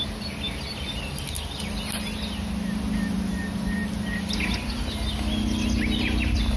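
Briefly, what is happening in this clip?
Outdoor ambience of small birds chirping.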